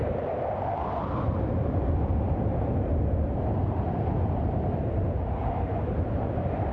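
Steady rushing noise of air, like wind or a plane in flight, swelling up in a whoosh about a second in and again near the end.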